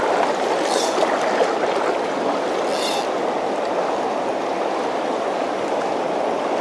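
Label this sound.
river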